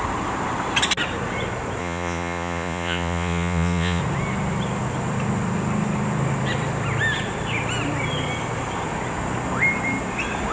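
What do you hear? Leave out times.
Birds chirping and calling in short, repeated notes over steady outdoor background noise.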